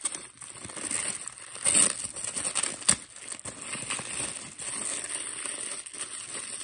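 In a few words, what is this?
tissue paper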